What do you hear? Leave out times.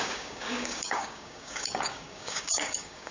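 Scissors snipping a red cabbage leaf into small pieces over a plastic bowl.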